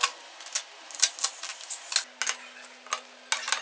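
Steel bolts and a socket tool being fitted into the aluminium right-hand crankcase cover of a Bajaj Platina 100 engine: a run of light metallic clicks and ticks, a few a second, with a quick cluster between one and two seconds in.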